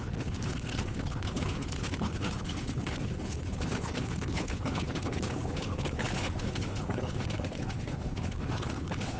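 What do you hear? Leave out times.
Bus engine and road rumble heard from inside a moving bus, steady throughout, with a constant hum. People's voices chatter over it.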